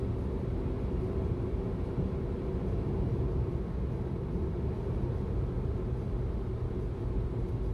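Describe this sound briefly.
Steady rumble of a vehicle driving along, road and engine noise without a break.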